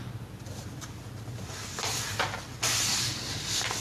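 Sheets of paper being handled: a few crisp crackles about two seconds in, a brief rustle a little before three seconds, and another crackle near the end.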